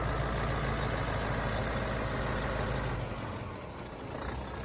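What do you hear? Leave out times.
Scania R143 tipper truck's V8 diesel engine running steadily.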